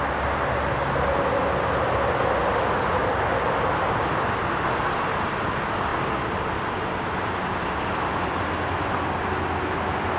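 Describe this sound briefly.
SNCF BB 9600 electric locomotive and its coaches running into the station, the rumble on the rails slowly growing louder.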